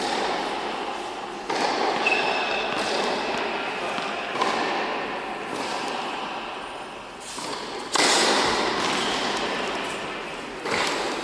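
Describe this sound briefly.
Tennis balls struck with a racket and bounced on an indoor hard court.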